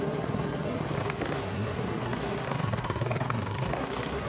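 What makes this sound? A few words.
go-kart engine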